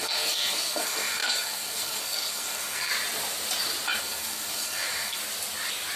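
Hot oil sizzling around sliced onions fried light golden brown as a steel ladle scoops them out of a metal pot, with a few sharp clinks of the ladle against the pot, the loudest about a second in.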